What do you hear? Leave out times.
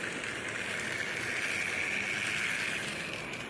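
Toy train set running.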